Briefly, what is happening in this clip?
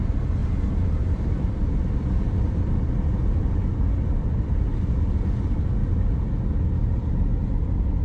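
A car driving at a steady speed: a constant low rumble of engine, tyre and road noise.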